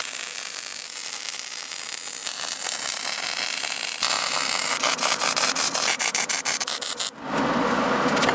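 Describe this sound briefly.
Arc welding on steel plate.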